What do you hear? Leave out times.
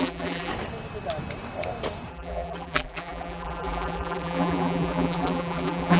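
Indistinct chatter of people talking outdoors.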